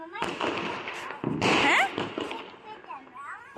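Firecrackers going off: a sharp bang about half a second in, more bangs with crackling about one and a half seconds in, and another bang near the end.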